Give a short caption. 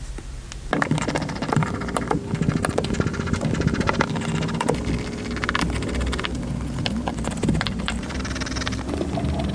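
Small metal hand tools clicking, tapping and scraping on the parts of an iPhone 12 as it is taken apart: a spudger, tweezers and screwdriver on screws, brackets and the frame. The clicks come scattered and irregular, a few much sharper than the rest.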